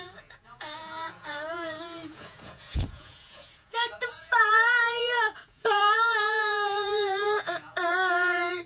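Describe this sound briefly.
A child singing several phrases of long held notes with a wavering pitch, in a small room.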